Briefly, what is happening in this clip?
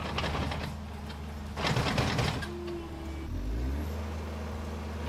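Case SR175 skid steer loader working.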